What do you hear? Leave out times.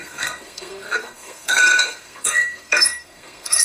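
Metal fork clinking and scraping against a ceramic dinner plate.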